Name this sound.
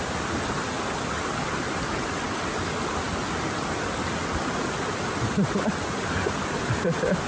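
waterfall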